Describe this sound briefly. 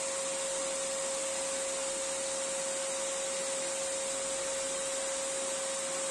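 Electric air pump inflating an inflatable boat's tube through a hose.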